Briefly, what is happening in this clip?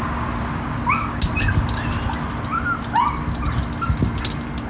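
A small dog whining in short, high, rising-and-falling whimpers, again and again.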